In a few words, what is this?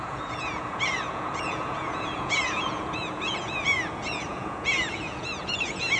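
bird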